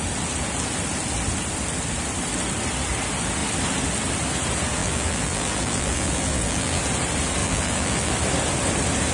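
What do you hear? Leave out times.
Heavy wind-driven rain pouring steadily, a dense hiss.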